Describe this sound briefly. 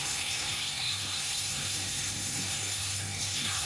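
Workshop abrasion: continuous scraping and rasping of a knife part being ground, sanded or filed, over a low hum that drops out and comes back several times.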